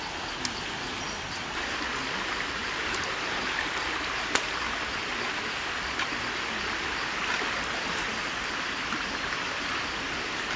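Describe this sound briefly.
Curry sauce simmering in a steel wok over a wood fire: a steady bubbling hiss, with a few sharp clicks.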